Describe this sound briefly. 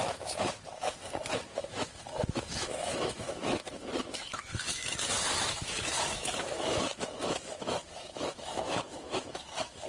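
Fluffy, dry shaved ice crunching and squeaking as it is bitten and chewed close to the microphone, a quick dense run of crisp crackles.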